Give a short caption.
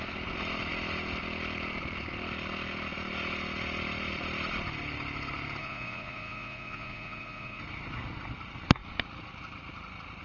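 Enduro motorcycle engine running at riding speed with wind noise, its revs rising at times as it pulls away.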